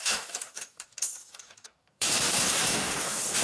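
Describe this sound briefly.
A few scattered clicks and knocks.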